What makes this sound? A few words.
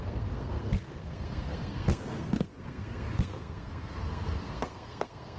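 fireworks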